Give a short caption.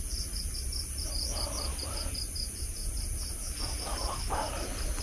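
Night insects.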